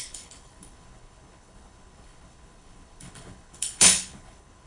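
Cardboard packaging of a trading-card box being handled and torn open: a few light crackles and clicks, then a short loud rip about four seconds in.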